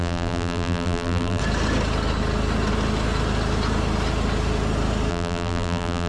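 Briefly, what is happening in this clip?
Cub Cadet 2554 garden tractor engine running steadily while mowing.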